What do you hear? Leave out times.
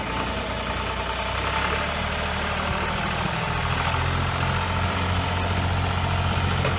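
Engines running.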